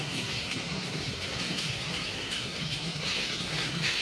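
Crinkly plastic packaging rustling as packs of Milo sachets are handled, louder near the end, over steady supermarket background noise.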